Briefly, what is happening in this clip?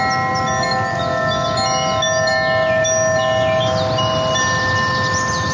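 Wind chimes ringing, many long overlapping tones, with quick high chirps over them.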